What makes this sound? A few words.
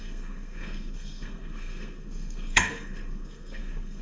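fork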